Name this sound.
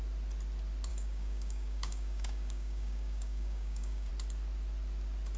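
computer mouse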